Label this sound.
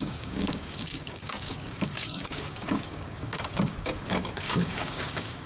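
metal jingling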